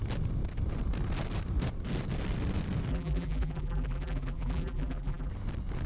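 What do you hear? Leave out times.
Heavy wind buffeting on the microphone of a moving motorcycle, with the Yamaha XTZ Crosser 150's single-cylinder engine running steadily underneath at road speed.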